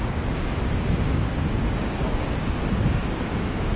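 Steady rush of the fast-flowing Baker River, mixed with wind noise on the microphone.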